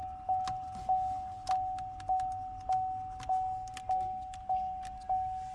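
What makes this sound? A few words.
warning chime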